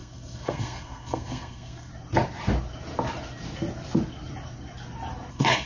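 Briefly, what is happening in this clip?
Kitchen knife slicing a tomato and an onion on a plastic cutting board: irregular taps of the blade against the board.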